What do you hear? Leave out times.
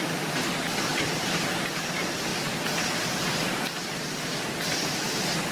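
Automatic file folder making machine running.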